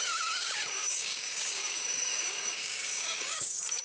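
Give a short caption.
Electric motors and gear drives of RC rock crawlers whining as they climb over rock, the pitch wavering up and down with the throttle. A thin, high, steady tone runs underneath.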